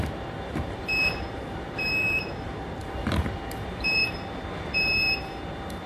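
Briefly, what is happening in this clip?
Handheld induction cap sealer beeping as it is pressed onto engine oil bottle caps one after another: many short, high beeps, often two close together.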